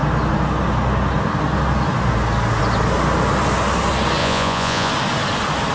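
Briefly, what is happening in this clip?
Road traffic passing.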